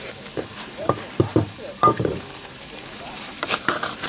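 Aluminium foil crinkling as it is unwrapped from a cooking pot, with a few clinks and knocks. The loudest, a short ringing clink, comes about two seconds in.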